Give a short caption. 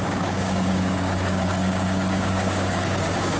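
Kubota DC-70 rice combine harvester running steadily as it cuts and threshes rice: a constant low diesel engine drone.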